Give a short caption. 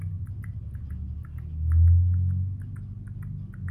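A quick, irregular run of small, sharp clicks while plastic toy horses are handled.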